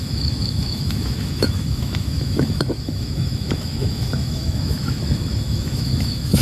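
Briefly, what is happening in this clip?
Insects trilling steadily in a high, unbroken chorus over a low rush that fits the nearby river. A few short, sharp clicks and rustles from hands working through wet leaf litter.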